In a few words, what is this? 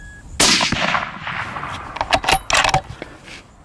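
rifle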